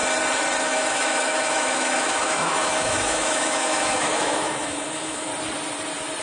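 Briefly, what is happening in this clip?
CNC lathe running as it machines a metal velocity stack trumpet: a steady mechanical drone with several held whining tones.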